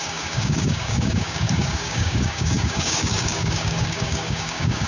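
Foil balloon crinkling and rustling in the hands as a straw is worked into its inlet valve to deflate it, with a louder crinkle about three seconds in, over a faint steady low hum.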